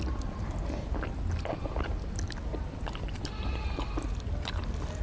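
People eating instant noodles: chewing and mouth sounds with many scattered small clicks.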